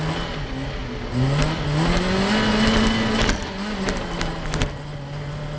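Nissan Micra rally car's engine revving hard on a gravel stage, with gravel noise from the tyres; the revs climb twice, hold high, drop about three and a half seconds in, then run steady. A couple of sharp knocks come near the middle.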